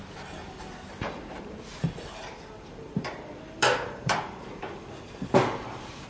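Metal tongs knocking and clinking against a stainless-steel gas grill while the pizza is handled: about eight sharp, irregular clanks, the loudest a little past halfway and again near the end.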